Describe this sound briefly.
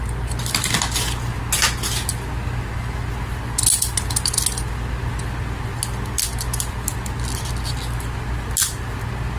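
Small hard Beyblade parts clicking and clinking against each other as they are handled, in short scattered clusters with pauses between.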